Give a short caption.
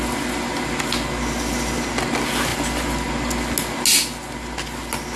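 Metal rings of a ring-binder notebook clicking as pages are handled.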